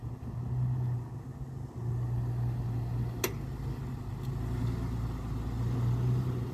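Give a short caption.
Jeep Wrangler engine running at low revs as it crawls over rocks, the hum swelling and easing with the throttle.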